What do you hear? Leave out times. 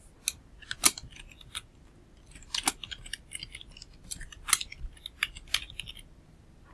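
Computer keyboard typing and mouse clicks.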